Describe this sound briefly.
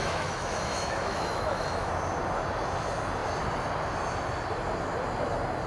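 450-size electric RC helicopter in flight: a high whine from its motor and rotor head that repeatedly rises and falls in pitch as it maneuvers, over steady background noise.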